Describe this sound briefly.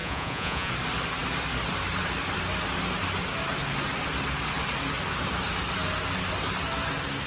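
Steady splashing of water pouring into a koi holding vat, an even rushing noise that holds one level throughout.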